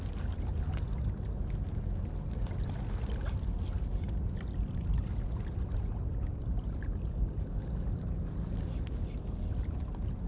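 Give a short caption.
Wind buffeting the microphone as a steady low rumble, with the harbour water faintly audible beneath it.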